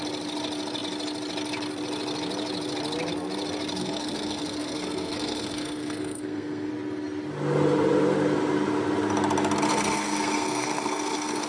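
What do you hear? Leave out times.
Metal lathe running, turning a heavy steel truck wheel hub ring with a cutting tool: a steady machine hum with cutting noise.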